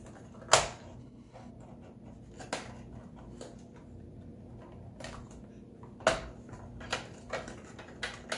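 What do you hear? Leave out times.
Irregular plastic clicks, taps and knocks from a flathead screwdriver and hands prying wire connectors and working the plastic housing of a robot vacuum's self-emptying base. A few knocks stand out.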